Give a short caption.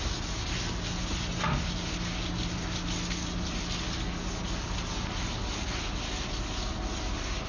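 Hand sanding of a teak handrail with 400-grit sandpaper: repeated quick back-and-forth rubbing strokes that smooth the wood ready for varnish.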